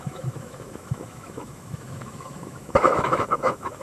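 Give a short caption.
Muffled underwater sound picked up by a snorkeller's camera: a low rushing hiss with small clicks.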